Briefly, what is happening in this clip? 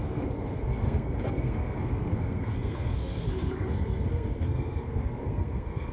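Double-stack intermodal freight train being shoved slowly into yard storage tracks: a steady rumble of rail cars and wheels on the track.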